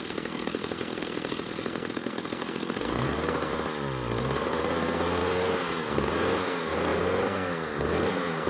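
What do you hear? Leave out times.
A vintage McCulloch Mac 15 two-stroke chainsaw engine is started.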